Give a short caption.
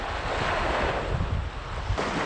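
Small waves washing onto a sandy shore, with wind rumbling on the microphone.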